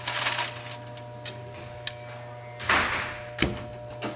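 Low-hydrogen stick electrodes being taken out of a portable electrode oven by a gloved hand: a few short rattles and rustles and one sharp click over a steady low hum.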